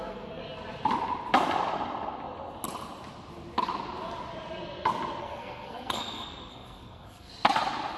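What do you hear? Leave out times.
Hand pelota rally.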